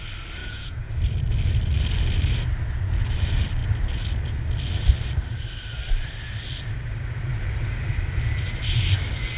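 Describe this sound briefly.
Wind buffeting a camera's microphone during a parachute descent under an open canopy: a low rumble that swells and eases, with a faint whistling tone that slides up and down in pitch.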